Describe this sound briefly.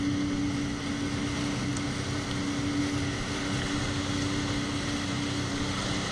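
Jet ski engine running under way, its pitch stepping up and down several times as the throttle changes.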